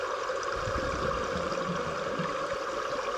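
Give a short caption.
Underwater sound inside a large aquarium tank.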